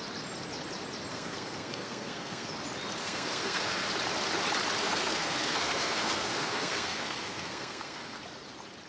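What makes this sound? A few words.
stream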